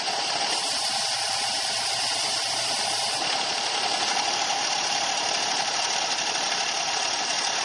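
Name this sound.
disc sander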